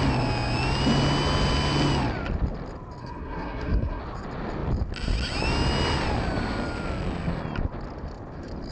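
RC airplane's motor and propeller whining as it flies, heard from a camera on board, with the pitch rising and falling. The motor is throttled off about two seconds in, leaving wind rush, comes back on about three seconds later, and cuts again near the end. A sharp knock comes at the very end as the plane is stopped hard.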